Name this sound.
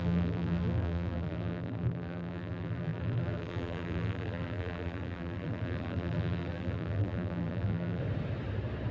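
ambient noise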